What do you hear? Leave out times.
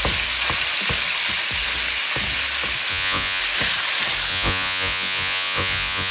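Food sizzling and frying in hot oil in a skillet, with utensil clicks and scrapes from stirring.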